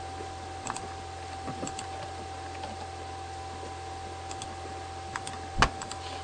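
Computer mouse and keyboard clicks, sparse and irregular, with one sharper click about five and a half seconds in, over a faint steady electrical tone.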